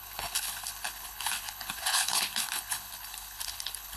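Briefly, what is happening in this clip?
Thin disposable latex gloves being pulled onto the hands: faint, irregular crinkling and rustling of the glove material with scattered sharp little clicks.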